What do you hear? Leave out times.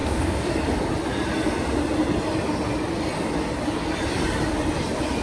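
Double-stack intermodal container well cars rolling past close by: a steady rumble of steel wheels on rail with irregular clatter over the rail joints.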